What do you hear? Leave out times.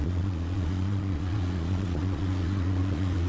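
Motorboat's outboard engine running at a steady speed while travelling through floodwater, with water noise and wind on the microphone.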